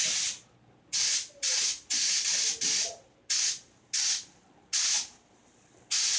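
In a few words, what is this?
spray gun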